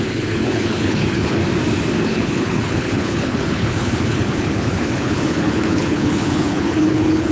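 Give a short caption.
Motor traffic: motorcycle and car engines running steadily as a continuous rumble.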